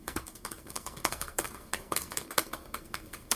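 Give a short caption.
Fast touch-typing on the Samsung Galaxy Book Pro 360 laptop keyboard, whose scissor-switch keys have one millimetre of travel: a quiet, continuous run of soft key clicks.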